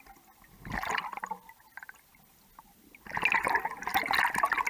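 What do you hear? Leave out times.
Underwater gas bubbles from a closed-circuit rebreather diver gurgling in three bursts.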